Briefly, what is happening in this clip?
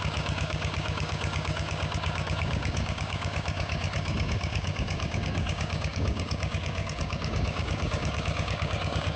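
Single-cylinder diesel engine of a Kubota RT140 Plus–powered hand tractor running steadily, with fast, even firing pulses.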